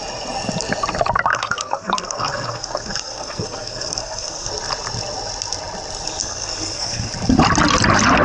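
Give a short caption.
Scuba diver breathing through a regulator underwater: exhaled air bursts out as bubbles in loud, gurgling rushes, with a short high hiss from the regulator on each inhalation between them.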